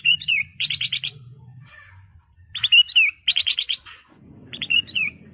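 Ruby-throated bulbul (kutilang emas) singing: five short, loud phrases of rapid clear whistled notes, several ending in a quick warbling slur.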